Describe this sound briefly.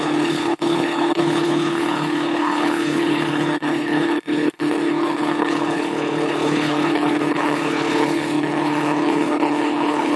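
Detroit Diesel 4-53 in a Cockshutt 1900 tractor, a four-cylinder two-stroke diesel known as a "screaming Jimmy", running steadily at high revs with its high-pitched scream.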